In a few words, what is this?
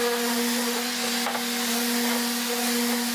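orbital sander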